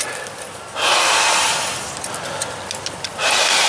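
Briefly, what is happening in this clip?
Three long, hissing breaths, taken hard while working a barbed-wire strainer, with scattered light clicks from the tool and wire in between.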